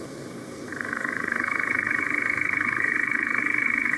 Arne, UK - Nightjar churring
Not the best recording, but my first of this remarkable bird. There is an oil refinery nearby as you will hear. Sony M10 mounted directly in a parabolic reflector.
Wareham, UK, 18 July 2016, 23:57